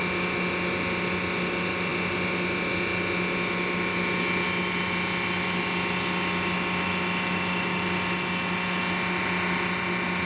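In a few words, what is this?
locomotive engine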